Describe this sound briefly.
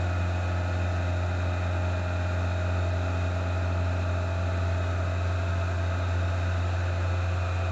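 Steady, loud machine drone from the electric pumps and motors of a wastewater aeration tank, with a strong low hum and several steady higher tones that do not change.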